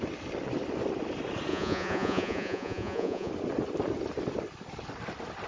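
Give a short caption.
Tractor engine running steadily under load while pulling a tiller through dry soil.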